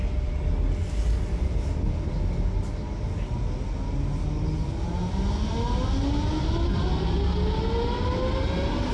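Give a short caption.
Frankfurt R-Wagen low-floor tram heard from inside: a steady low rumble with a held tone.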